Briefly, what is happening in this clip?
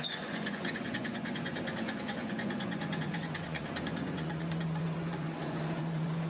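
Electric drive motors and plastic gearing of a motorized brick-built model Sherman Firefly tank running as it drives, with a steady hum and a fast, even ticking throughout.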